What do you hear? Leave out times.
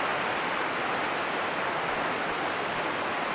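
A small rocky stream cascading over rock, giving a steady, unbroken rush of water.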